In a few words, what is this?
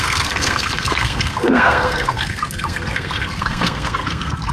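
dripping water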